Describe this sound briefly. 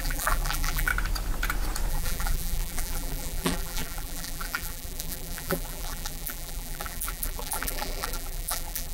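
Irregular small clicks and taps of hard plastic and wires being handled as a small switch and its leads are pressed into the plastic housing of a Makita DUC356 cordless chainsaw.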